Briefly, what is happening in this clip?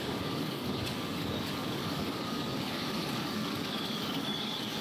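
Kiddie ride cars rolling around a small circular steel track: a steady rumble and clatter of wheels on rail.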